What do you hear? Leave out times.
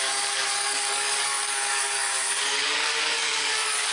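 Electric angle grinder with a 120-grit sanding disc running steadily while it sands a round wooden chopping block. The motor's whine sags a little and recovers a few times as the disc bears on the wood.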